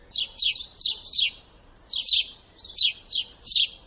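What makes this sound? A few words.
bird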